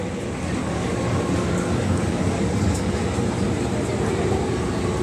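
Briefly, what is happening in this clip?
MTR Tsuen Wan Line train heard from inside the car, running at speed out of a tunnel and along a station platform.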